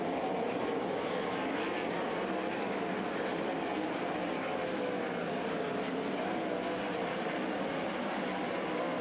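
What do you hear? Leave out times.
A field of winged sprint cars racing, their V8 engines at high revs in a continuous loud drone, the engine notes wavering up and down as the cars pass and go through the turns.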